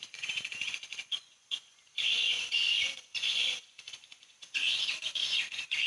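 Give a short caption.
Swiftlets twittering: dense, rapid high chirps in long runs broken by a few short pauses.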